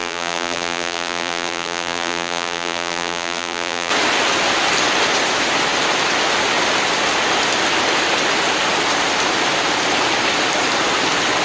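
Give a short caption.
Heavy rain falling steadily onto a river's surface, an even, unbroken hiss of pouring rain.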